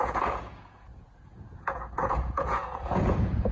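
Skateboard on concrete during a failed kickflip: a series of sharp knocks and clatters from the tail popping and the board landing and tumbling, ending in a fall.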